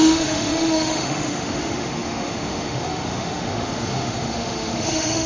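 Amtrak Amfleet passenger cars rolling slowly past as the train slows into the station. A steady high metallic squeal from the running gear drops away sharply under half a second in, leaving the even rumble of the passing cars, and the squeal returns faintly near the end.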